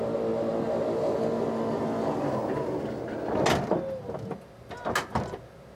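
Power sliding side door of an Airstream Interstate 24GT Mercedes-Benz Sprinter van closing on its electric motor with a steady hum, then latching shut with a loud thunk near three and a half seconds in, followed by a second knock about a second and a half later.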